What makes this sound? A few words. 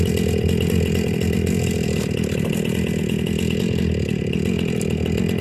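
chainsaw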